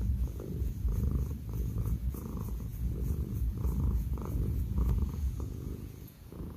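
Domestic cat purring contentedly while being scratched on the cheek and chin: a low, steady purr that dips briefly near the end.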